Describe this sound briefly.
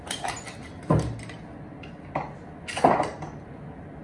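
Wooden shoe trees being handled, pulled out of a pair of suede shoes and set down, giving a string of hard knocks and clicks in short clusters.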